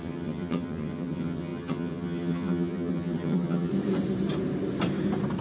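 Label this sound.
truck engine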